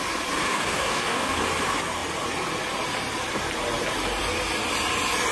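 Hand-held hair dryer running steadily, a continuous blowing rush of air with a low motor hum underneath.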